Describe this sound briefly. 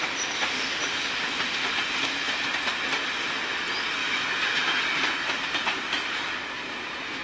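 Class 50 diesel locomotive with its English Electric V16 engine running loud as it passes, hauling a train of coaches.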